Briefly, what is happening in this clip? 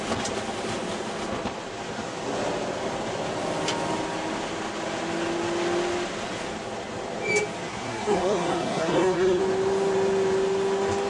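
A 2001 Ford Escort ZX2's 2.0-litre four-cylinder engine, heard from inside the cabin during hard track driving, its pitch climbing several times under acceleration and falling back between climbs, over heavy wind and road noise.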